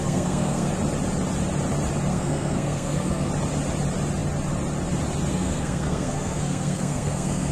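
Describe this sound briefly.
Steady low drone of a boat's engine heard from on board, mixed with the rush of water.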